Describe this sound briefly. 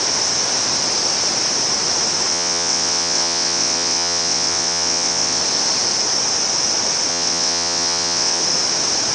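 Rushing white water of a fast mountain river tumbling over boulders, a steady unbroken roar with a constant high hiss over it.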